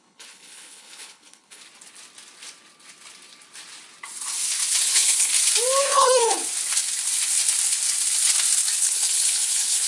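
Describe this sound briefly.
Frozen bell peppers and onions hitting a hot oiled frying pan.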